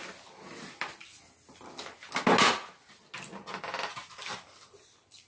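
Clear plastic clamshell food container being handled and opened, crinkling and crackling, with one loud sharp crackle about two and a half seconds in and a run of smaller crackles just after.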